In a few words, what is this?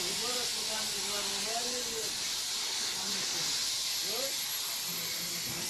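hiss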